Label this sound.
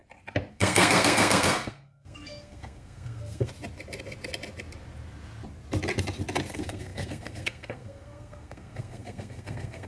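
punch tool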